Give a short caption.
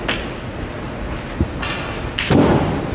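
Snooker balls clicking during a break: about six sharp, separate clicks, some in quick pairs, as the cue tip strikes the cue ball and the cue ball hits the object balls.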